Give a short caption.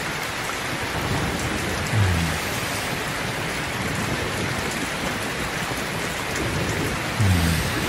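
Steady rain ambience, a continuous even patter.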